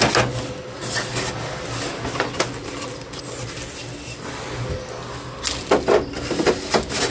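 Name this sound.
picnic table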